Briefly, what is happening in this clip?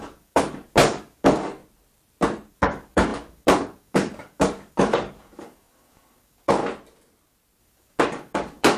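Hands working over a tape-covered part.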